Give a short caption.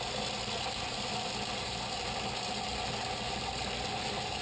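Kitchen faucet running water into a bowl of fish pieces in a stainless steel sink, a steady rush as the bowl fills.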